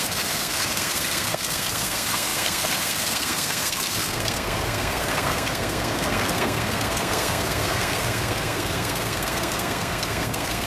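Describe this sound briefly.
Heavy rain pouring steadily, a dense hiss.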